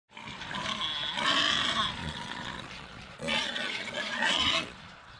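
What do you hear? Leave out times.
Pigs giving loud, drawn-out calls in two long bouts.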